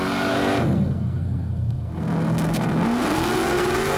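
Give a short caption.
Two built, nitrous-fed fourth-generation Chevrolet Camaros with TH400 automatics, accelerating hard side by side. Their engines rise in pitch, drop at each gear shift and climb again several times.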